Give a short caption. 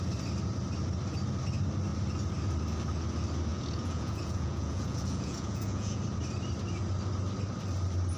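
King Long bus heard from inside the cabin while driving: a steady low engine drone with tyre and road rumble, and a faint steady high whine over it.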